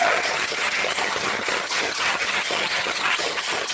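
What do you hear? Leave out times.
Audience applauding steadily in a large room.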